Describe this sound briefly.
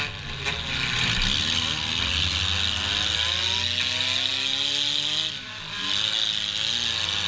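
Figure 8 race car engine heard from inside its stripped cabin, revving up and down over and over as the car accelerates and lifts.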